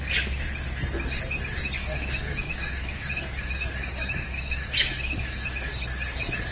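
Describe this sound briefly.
Steady high-pitched chorus of crickets, pulsing evenly.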